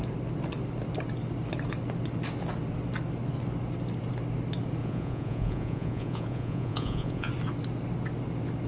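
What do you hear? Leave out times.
Eating thick bean and corn-grit porridge with a metal spoon: soft chewing and mouth sounds.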